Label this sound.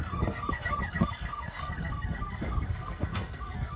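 siren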